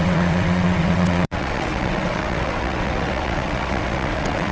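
Fire apparatus engines running steadily, a constant low hum over a wash of noise. The sound drops out for an instant about one and a half seconds in, then resumes with the hum a little weaker.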